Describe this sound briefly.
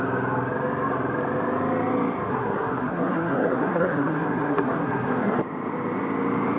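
Honda Africa Twin motorcycle engine pulling away and accelerating.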